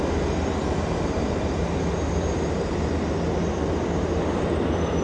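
Passenger train rolling slowly past: a steady, loud rumble of wheels on rail and running gear.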